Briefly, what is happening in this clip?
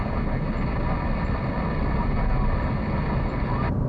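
A car driving, heard inside its cabin: steady low engine and road rumble, with a few sharp clicks.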